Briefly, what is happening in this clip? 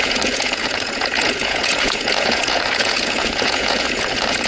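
A mountain bike riding down a rocky, rooty dirt trail: continuous rattling and clattering of the bike over stones and roots, with many sharp knocks over the noise of the tyres on dirt.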